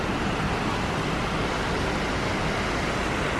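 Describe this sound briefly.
Heavy typhoon rain pouring steadily onto paved road and pavement: a dense, even hiss that stays at the same level throughout.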